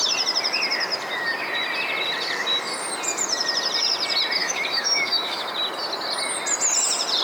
tondatei.de: ottostraße köln
vogelsang, straße, straßenbahn